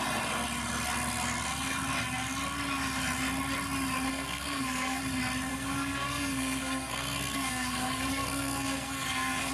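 John Deere 8600i self-propelled forage harvester chopping grass for silage, running alongside the tractor that pulls the wagon: a loud, steady mechanical drone from the engines and chopper that wavers slightly in pitch.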